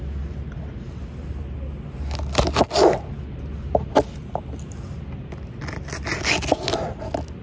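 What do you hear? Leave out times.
Kitchen knife working on a wooden chopping board while a green bell pepper is cut open.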